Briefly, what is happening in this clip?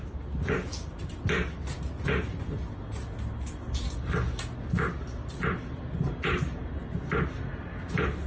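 Kitchen knife cutting vegetables on a wooden cutting board.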